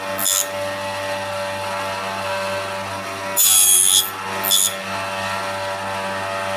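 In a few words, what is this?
table saw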